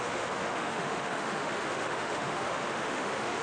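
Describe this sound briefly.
Steady, even rushing sound of running water, like a stream recording, with no change in level.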